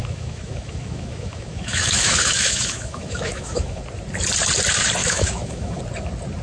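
Two short bursts of water splashing and sloshing, about one and a half seconds in and again about halfway through, as North American beavers move through shallow water, over a faint low rumble.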